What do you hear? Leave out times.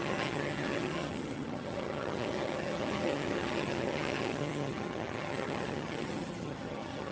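A field of 410 sprint cars racing, their methanol-burning 410 cubic inch V8s at full throttle, several engines overlapping in a continuous loud run that swells and fades as the cars come past and go down the straights.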